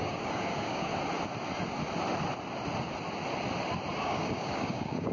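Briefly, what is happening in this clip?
Mediterranean surf washing steadily onto a sandy beach, with wind buffeting the microphone.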